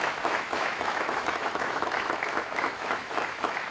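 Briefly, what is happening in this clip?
Audience applauding: many hands clapping, breaking out suddenly and holding steady.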